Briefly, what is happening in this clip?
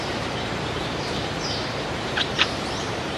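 Outdoor ambience with faint, scattered short bird chirps.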